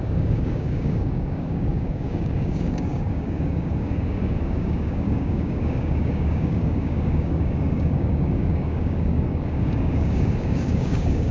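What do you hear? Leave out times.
Steady low rumble of road and engine noise inside a moving car's cabin.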